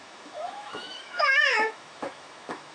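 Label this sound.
baby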